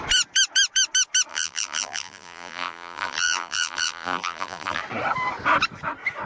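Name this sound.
squeaky toy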